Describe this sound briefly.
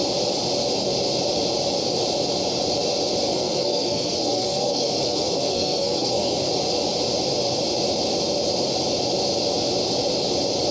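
Steady hiss-like test noise played through a JBL ring-radiator tweeter.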